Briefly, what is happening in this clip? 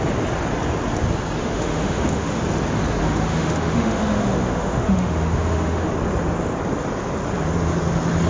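Car traffic on a snowy street.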